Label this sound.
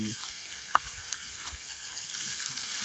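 frying pan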